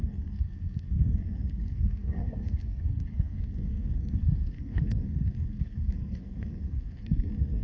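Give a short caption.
Underwater water noise picked up by a submerged camera.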